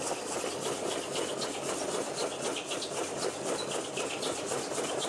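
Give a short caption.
Water rushing through the sawmill's opened turbine.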